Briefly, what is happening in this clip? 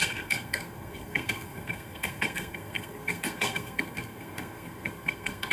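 Small clicks and taps of model parts being handled and fitted: a bogie, washer and screw going into a resin underframe with a screwdriver.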